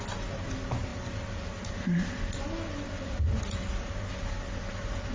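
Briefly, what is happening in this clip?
A few scattered clicks of a computer keyboard and mouse over a faint steady hum.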